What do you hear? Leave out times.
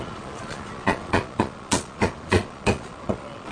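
Chinese cleaver chopping through cooked chicken on a thick wooden chopping block.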